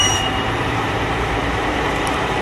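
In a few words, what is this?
train horn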